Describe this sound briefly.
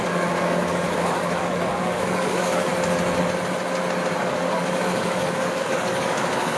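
Kubota crawler combine harvester running steadily while it cuts and threshes rice: an even engine drone with a constant whine over it.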